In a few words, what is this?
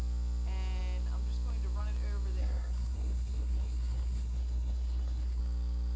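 mains hum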